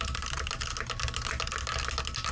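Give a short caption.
Fast, continuous typing on a Keychron Q1 aluminium gasket-mount keyboard with pre-lubed Gateron Phantom red switches.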